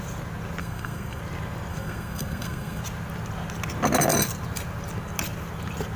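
A metal lid lifted off a steel cooking pot, clattering for about half a second a little after four seconds in, with a few light clinks of dishes before and after it.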